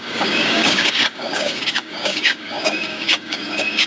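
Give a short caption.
Breville centrifugal juicer running at full speed: a loud motor whine that wavers in pitch under load, with frequent sharp clacks and crunches as fruit and vegetables are pushed down the feed chute onto the spinning cutter.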